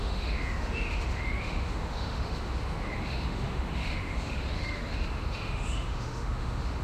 Düsseldorf, saarwerden street, garden - düsseldorf, saarwerden street, garden
inside a back house garden in the warm, mellow windy evening. a blackbird singing in the early spring.
soundmap nrw - social ambiences and topographic field recordings